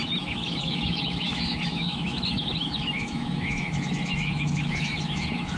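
Many small birds chirping and calling at once, a dense chatter of short overlapping chirps.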